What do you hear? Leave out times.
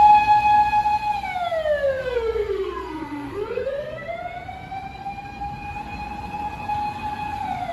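Fire engine siren wailing.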